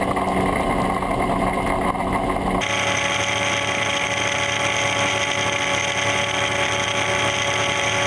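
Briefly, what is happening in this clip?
Rotax 912UL flat-four engine and propeller of a Kolb Mark III ultralight running steadily in flight.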